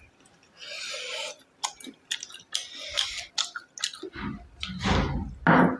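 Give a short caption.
Chewing and mouth sounds of people eating steamed momo dumplings.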